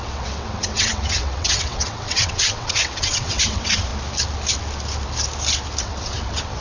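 Dry leaf litter crunching and rustling in irregular bursts, two or three a second, as an animal moves through it; the crunching thins out near the end. A steady low hum runs underneath.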